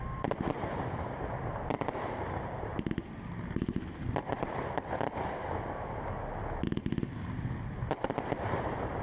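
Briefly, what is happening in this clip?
Aerial fireworks going off in a show.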